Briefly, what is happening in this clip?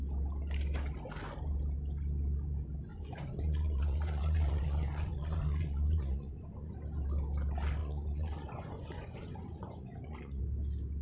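Swollen, flooded river rushing steadily, with gusts of wind rumbling on the microphone.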